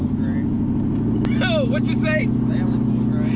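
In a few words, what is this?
car engine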